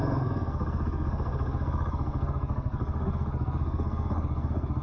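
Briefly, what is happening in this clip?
Suzuki DR650's single-cylinder four-stroke engine running at low speed with an even thumping pulse as it labours up a muddy hill.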